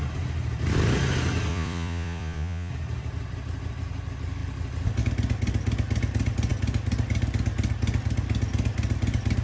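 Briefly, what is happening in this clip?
Harley-Davidson Sportster 883's air-cooled V-twin idling on its stock exhaust just after a cold start.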